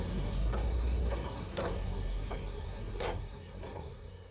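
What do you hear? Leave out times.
Crickets trilling in one steady high tone, with a few faint, irregular light clicks over a low background rumble.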